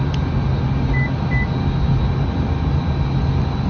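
Two short high beeps from a parked Toyota SUV a little over a second in, typical of the car being unlocked, as its interior lights come on. A steady low hum runs underneath.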